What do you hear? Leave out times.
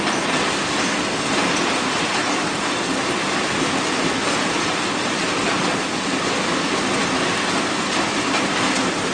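Garlic head sorting machine running: a dense, steady patter of garlic bulbs rattling and tumbling across its vibrating perforated screens, over a low steady hum.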